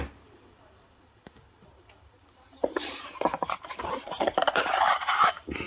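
Wooden heart-shaped gift box being handled and its lid lifted off: a click, then about three seconds of scraping, rubbing and light clicking of wood and hands, with one sharp click near the end.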